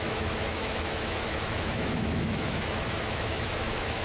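Steady background hiss of room tone, with a faint low swell about two seconds in.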